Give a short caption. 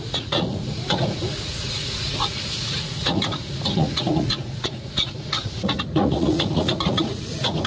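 Noodles stir-frying in a hot wok: a long-handled metal spatula scrapes and clanks against the wok in quick irregular strokes over a steady sizzle.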